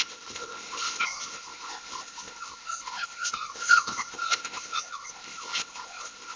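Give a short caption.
Seven-week-old American Pit Bull Terrier puppies whining and yipping in many short, high calls, with rustling and scrabbling in wood-shavings bedding.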